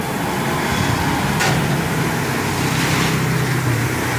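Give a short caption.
A motor running steadily with a low hum.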